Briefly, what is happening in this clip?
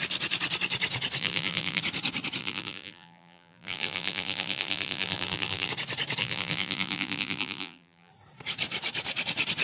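Hand-drill friction fire: a wooden spindle spun fast back and forth between the palms, its tip rubbing and grinding into a wooden hearth board.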